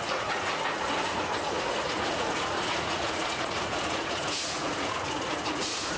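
Primeval Whirl spinning wild-mouse coaster car rolling along its steel track: a steady, loud rattling clatter of wheels and ride mechanism.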